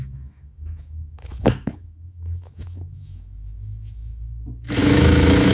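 Industrial sewing machine running a short burst of stitching, about a second and a half long, near the end. Before it, the fabric is handled under the presser foot over a low hum, with a sharp click about two seconds in.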